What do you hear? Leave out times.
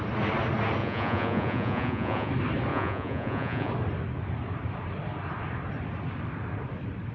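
Airplane flying over.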